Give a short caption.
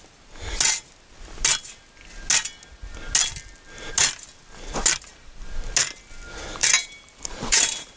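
Steel shovel blade chopping into hard-packed, rocky ground, used like a pick to break it up.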